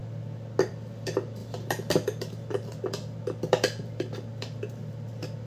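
Sharp plastic clicks and knocks as a Braun mini chopper's motor unit and lid are handled and lifted off the bowl, the motor stopped. A steady low hum runs underneath.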